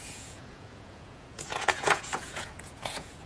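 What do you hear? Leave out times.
Photobook pages being turned by hand.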